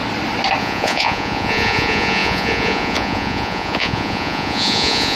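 Several sharp clicks of oil pastel sticks being handled, set down and picked up, over a steady background hum. About one and a half seconds in, a tone like a distant horn sounds for about a second.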